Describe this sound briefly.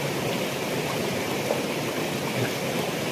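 Shallow river running over rocks, a steady rushing babble of water.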